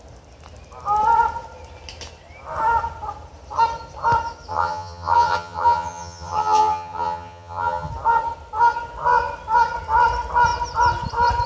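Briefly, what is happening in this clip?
Geese honking.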